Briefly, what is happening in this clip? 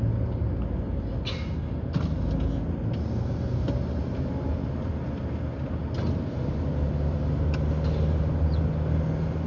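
Car cabin sound on the move.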